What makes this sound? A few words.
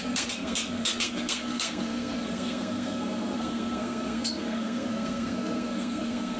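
machinery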